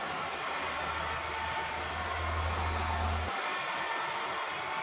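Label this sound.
hair dryer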